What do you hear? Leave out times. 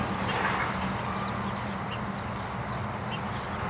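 Steady low rumble of road traffic, with a few faint short sounds over it.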